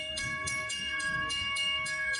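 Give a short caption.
A Western-Cullen-Hayes mechanical crossing bell rings rapidly and steadily on the signal.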